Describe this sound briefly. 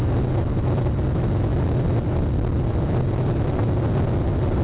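Bald eagles giving alert calls.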